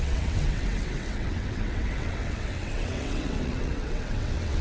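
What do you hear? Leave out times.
Road traffic: a steady low rumble with several cars passing on wet pavement, each swelling and fading.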